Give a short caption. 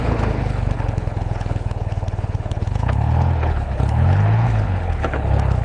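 BMW airhead motorcycle's R80 air-cooled boxer twin running on the move. The engine note rises and falls several times in the first part.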